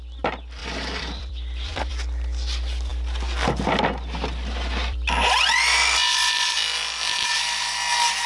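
A few knocks as the siding panel and saw are handled. About five seconds in, a Bauer cordless circular saw spins up with a rising whine and runs steadily as it cuts into T1-11 plywood siding.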